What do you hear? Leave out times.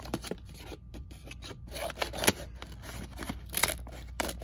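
Paper crinkling, rustling and tearing as stapled paper packets are handled and torn open, a stream of short sharp crackles.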